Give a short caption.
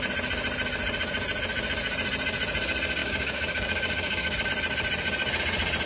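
Ford engine running steadily in its engine bay, heard up close, with a steady high whine over the running.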